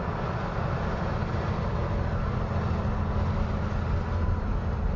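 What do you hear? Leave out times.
Fendt tractor's diesel engine running steadily under load, pulling a BOS Combo-Dozer leveling scraper through loose ploughed soil.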